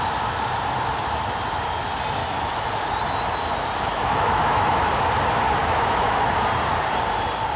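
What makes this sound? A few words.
crowd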